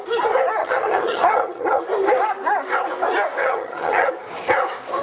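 Presa Canario barking rapidly and excitedly, several barks a second, while lunging on the leash at a decoy in protection work.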